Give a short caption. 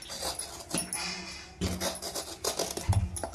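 Serrated vegetable peeler scraping the skin off a bottle gourd in quick, irregular strokes, with a few dull knocks in between.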